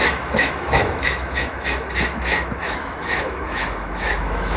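Rhythmic rasping scrapes, about three even strokes a second.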